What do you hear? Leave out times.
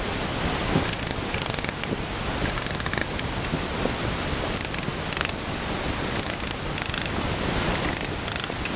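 Claw hammer driving nails into a plywood speaker box, the strikes coming in quick runs of sharp taps with pauses between them, over a steady background hiss.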